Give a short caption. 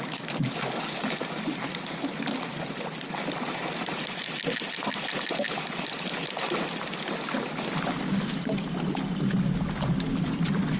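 Scattered clicks and light splashing on the water around a small fishing boat.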